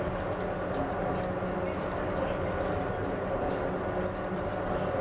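Bombardier rubber-tyred automated people mover running at steady speed through a tunnel, heard from inside the car: an even rolling rumble with a constant motor hum.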